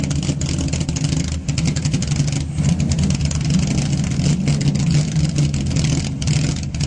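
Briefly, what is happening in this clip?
Jaguar XJ-S touring car's V12 engine idling loudly, its note wavering slightly.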